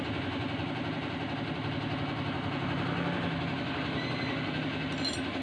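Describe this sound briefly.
A motor running steadily with an even hum, its pitch holding level throughout, with voices talking underneath.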